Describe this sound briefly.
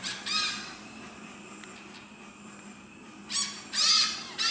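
Malabar pied hornbills calling: bouts of loud, harsh cackling notes in quick series, about five bouts with short pauses between them.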